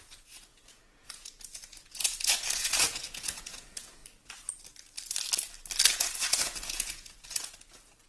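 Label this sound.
foil wrapper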